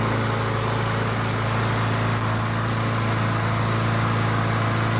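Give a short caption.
Briggs & Stratton engine of a Murray walk-behind push mower running steadily at high RPM, its carburetor freshly cleaned to cure surging; the note holds even with no hunting up and down.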